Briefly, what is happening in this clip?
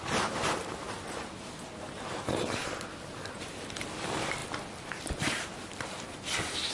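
An adult Labradoodle and a Labradoodle puppy play-wrestling on a bed.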